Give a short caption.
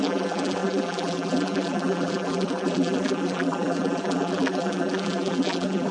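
Small surf breaking and washing up over a flat sandy beach: a steady, even rushing of waves.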